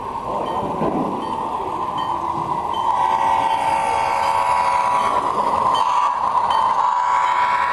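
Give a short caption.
HO-scale model train running along a layout's track under digital (DCC) control, mixed with people's voices in the room.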